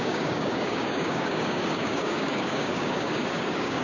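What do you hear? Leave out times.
Fast-flowing floodwater rushing, a loud steady noise.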